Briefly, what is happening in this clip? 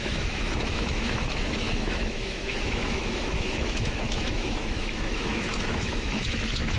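Mountain bike rolling over a dirt forest singletrack: steady tyre and ride noise with wind rushing over the microphone, and frequent short knocks and rattles as the bike runs over roots and bumps.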